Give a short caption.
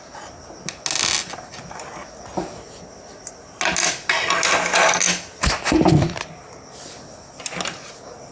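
Plastic Lego bricks clicking and knocking as they are handled, picked from a loose pile and pressed together on a wooden tabletop.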